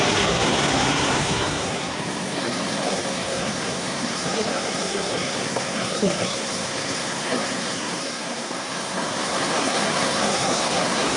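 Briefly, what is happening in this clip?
Waterfall spilling and dripping down a moss-covered rock face into a shallow stream.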